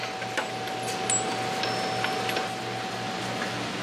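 A few light metallic clinks of steel sockets being moved about in a toolbox drawer, over a steady background hum.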